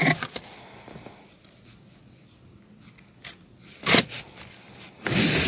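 Plastic clicks and rattles from a Hasbro Tornado Wyvern Beyblade top being handled and taken apart, its layer twisted off the disc and driver; the sharpest click comes about three and a half seconds in. A louder scraping rustle of handling follows near the end.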